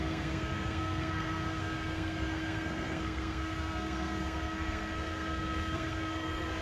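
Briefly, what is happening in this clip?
Steady mechanical hum with a low rumble and a few constant tones.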